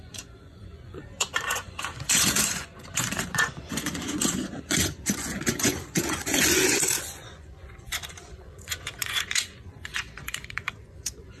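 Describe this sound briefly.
Plastic Lego pieces clicking and clattering as a hand handles a Lego train wagon: a scattered run of sharp clicks and taps.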